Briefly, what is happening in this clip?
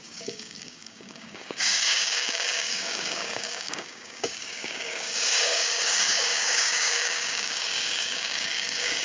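Trout frying in butter in a pan over campfire coals.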